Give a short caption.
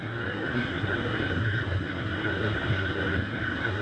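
Steady road and tyre noise with wind rush from a car driving along a city street, with a few light bumps.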